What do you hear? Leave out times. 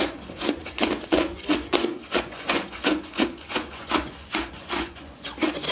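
Close-miked crunching of hard ice being bitten and chewed.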